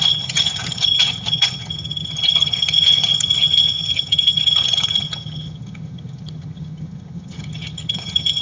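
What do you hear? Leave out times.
Clear slime packed with plastic beads being squeezed and pressed by hand, crackling and crunching with many small clicks and a few louder squishes.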